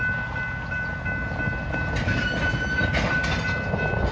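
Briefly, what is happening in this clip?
Freight train of tank cars rolling slowly past, wheels and couplers giving a steady low rumble with occasional clacks and knocks. A steady high-pitched tone runs underneath.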